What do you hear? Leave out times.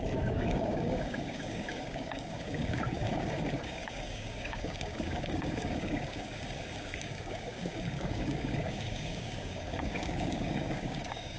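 Underwater recording of a scuba diver's regulator exhaust.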